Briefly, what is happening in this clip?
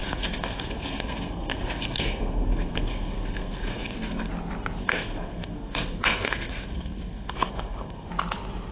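Handling of a leather cigarette case with brass press-stud snaps: sharp clicks of the snaps and of hard parts touching the table, and the soft rustle of leather and a cardboard cigarette pack being worked into the case.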